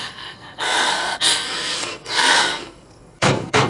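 A woman's heavy, tearful breaths, three in a row, then near the end two sharp hammer blows on a door lock.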